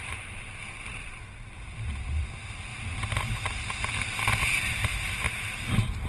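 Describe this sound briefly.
Wind buffeting a body-mounted camera's microphone during a parachute descent under an open canopy.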